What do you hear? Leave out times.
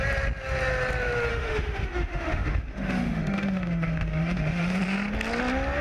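Racing sidecar outfit's engine running hard at high revs, heard on board over low wind rumble.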